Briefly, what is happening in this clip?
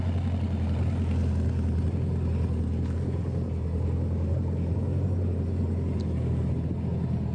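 The 2001 Moomba Outback ski boat's inboard engine idling steadily and smoothly, warmed up after about 30 minutes of running.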